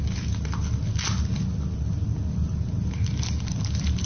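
Plastic packaging being crinkled and torn open: a few sharp crackles, the loudest about a second in, over a steady low hum.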